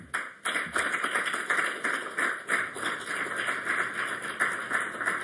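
Many camera shutters firing: a few separate clicks at first, then a dense, continuous clatter of rapid clicks.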